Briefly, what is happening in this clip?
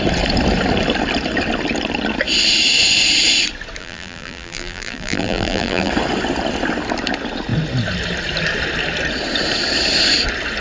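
Scuba diver breathing underwater through an open-circuit regulator: a hissing inhale.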